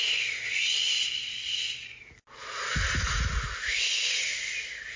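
Breathy whooshing hiss blown by a person, swelling and fading twice. Near the start of the second whoosh there is a short low rumble of air striking the microphone.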